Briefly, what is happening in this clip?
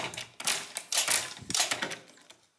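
Odhner's Arithmometer pinwheel mechanical calculator cranked over and over, a fast run of clicking turns with a heavier thud now and then.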